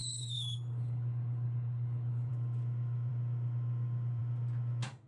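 Metal lathe running steadily with a low motor hum while drilling Delrin; a high squeal from the drill in the plastic drops in pitch and stops about half a second in as the drill is backed out of the hole. About four and a half seconds in there is a click and the lathe's running sound falls away sharply.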